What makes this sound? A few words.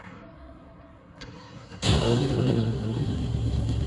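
car engine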